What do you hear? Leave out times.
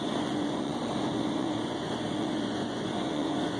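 John Deere 4430 tractor's turbocharged six-cylinder diesel pulling under steady load, together with a John Deere forage harvester chopping and blowing corn silage. A steady drone with a constant hum and no change in speed.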